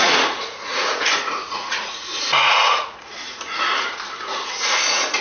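A man sucking in and hissing out breath through clenched teeth in rough bursts, a loud one at the start and another about two and a half seconds in, with quieter breaths between. He is reacting to the burning sourness of extreme sour candy in his mouth.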